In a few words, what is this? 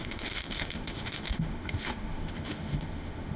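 card pack wrapper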